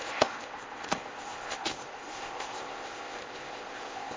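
Corrugated cardboard box being opened by hand: a few sharp cardboard knocks and rustles as the taped top flaps are pulled apart and the film-wrapped insert inside is handled. A faint steady tone hums underneath.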